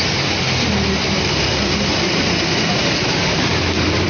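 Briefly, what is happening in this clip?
Heavy rain falling steadily on a wet street, with traffic driving through the water.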